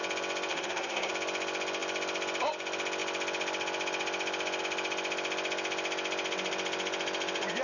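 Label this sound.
hydraulic press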